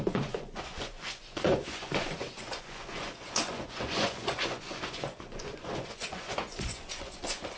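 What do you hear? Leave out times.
A person handling things.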